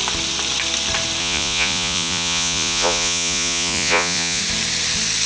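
Diced smoked sausage, bacon and chopped onion sizzling in a frying pan while being stirred with a spatula. A few light clicks of a utensil against the pan stand out about one and a half, two and a half and three and a half seconds in.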